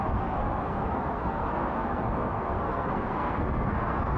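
Steady rushing wind noise on the microphone, with an uneven low buffeting rumble.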